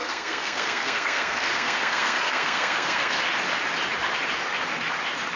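Audience applauding in a hall, starting suddenly and holding steady, then easing slightly near the end.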